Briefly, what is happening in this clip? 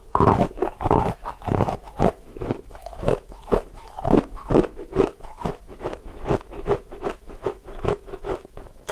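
Frozen ice balls being bitten and chewed: a dense, uneven run of sharp crunches and cracks.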